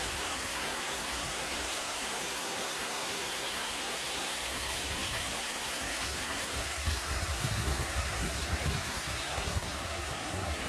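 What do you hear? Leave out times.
Boksungtang waterfall pouring into its plunge pool: a steady, even rush of falling water.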